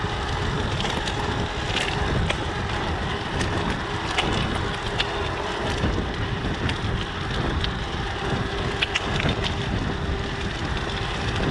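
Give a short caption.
Wind rushing over a GoPro action camera's microphone on a moving mountain bike, a steady low rumble with rolling road noise underneath and scattered small clicks and rattles.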